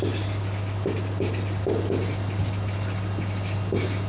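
Stylus writing on the glass of an interactive touchscreen board: a series of faint, irregular taps and short strokes as a word is written, over a steady low electrical hum.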